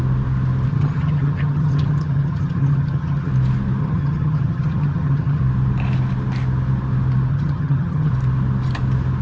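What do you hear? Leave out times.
A knife cutting and scraping a rockfish on a wooden cutting board.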